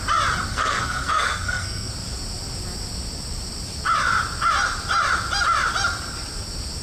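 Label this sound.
bird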